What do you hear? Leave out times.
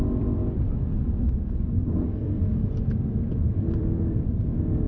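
BMW M3 E92's V8 engine heard from inside the cabin on track, its pitch climbing under hard acceleration and dropping back again and again through gear changes and braking.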